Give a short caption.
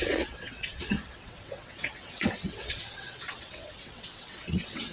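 A person chewing mouthfuls of boiled rice and prawn curry eaten by hand: faint, irregular wet smacks and clicks of the mouth, a few louder than the rest.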